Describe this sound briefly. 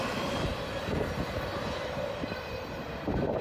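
Norfolk Southern double-stack intermodal container train rolling past on well cars.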